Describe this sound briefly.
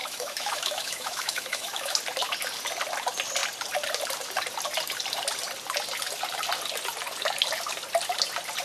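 Water trickling steadily.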